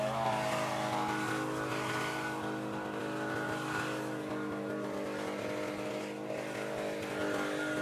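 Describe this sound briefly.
Small petrol engine of a garden power tool running steadily at high speed, its pitch wavering slightly now and then.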